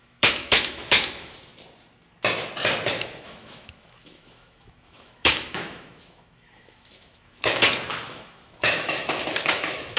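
Paintball markers firing in short bursts of sharp cracks, about five bursts one to two seconds apart, echoing in an indoor arena.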